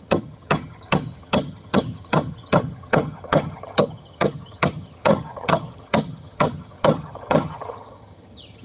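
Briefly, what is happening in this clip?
Hammer driving nails into timber deck framing.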